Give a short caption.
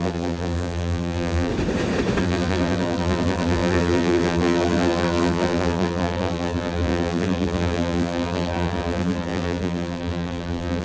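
Freight train of high-sided open-top cars rolling past close by, with steady wheel rumble and clickety-clack over the rails.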